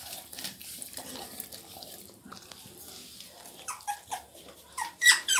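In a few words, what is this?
puppy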